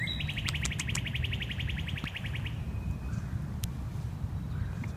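A songbird singing: a quick rising note, then a rapid, even trill of about ten notes a second that stops after about two and a half seconds. A low steady rumble runs underneath, with a single faint click near the end.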